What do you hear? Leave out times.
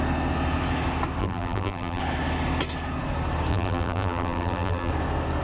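Medium-duty tow truck's engine running steadily.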